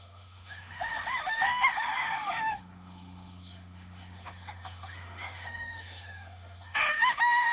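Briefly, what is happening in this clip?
Gamefowl roosters crowing again and again: six loud crows close by, with fainter crowing from other birds in between. A steady low hum runs underneath.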